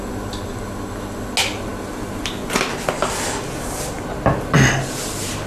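Scattered clicks and clatter of kitchen items being handled on a counter, with a louder knock about four and a half seconds in.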